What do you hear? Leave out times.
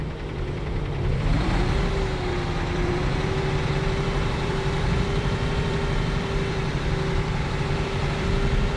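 Heavy truck's diesel engine running at low speed as it moves off slowly with a house on its trailer.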